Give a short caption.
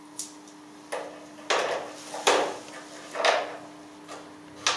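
Smooth pebbles knocking and clacking against each other and on a wooden table top as they are picked up and set down by hand: about eight irregular knocks, a few with a short rattle of stones after them.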